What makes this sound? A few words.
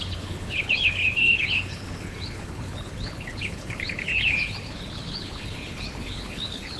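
songbird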